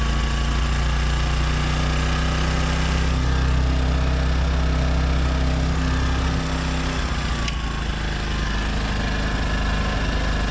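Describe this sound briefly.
Denyo GE-550 portable generator's small Robin engine running steadily under a light load.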